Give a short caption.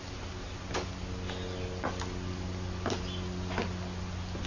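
High-heel pumps' heels clicking on a parquet wood floor as the wearer steps about: about a dozen sharp taps at an uneven pace.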